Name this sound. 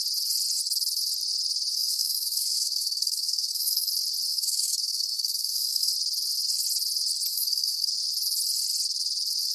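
insects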